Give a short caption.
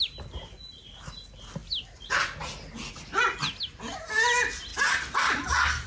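Baby chicks peeping in short, high, falling cheeps, between repeated loud bursts of rapid, sharp yapping calls from another animal.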